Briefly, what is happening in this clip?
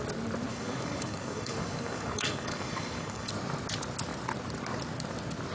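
Logs burning in a fireplace, crackling with scattered sharp pops.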